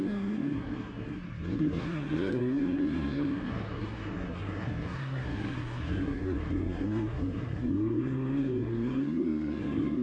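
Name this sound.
dirt bike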